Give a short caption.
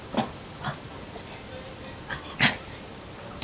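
A puppy playing on a rug, giving short, sharp puffs of breath and sniffs at irregular intervals.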